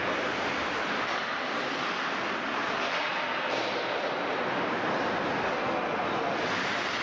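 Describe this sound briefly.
Ice hockey game in play on a rink: a steady scraping hiss of skates on the ice, with a few faint knocks.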